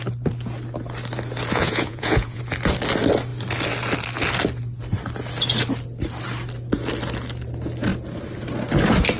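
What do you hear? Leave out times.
Packing tape being sliced and torn along the seams of a cardboard gift box.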